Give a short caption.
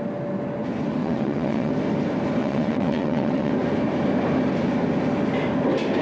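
Steady mechanical drone of a ship's machinery heard in the galley, with a faint clatter of kitchen work.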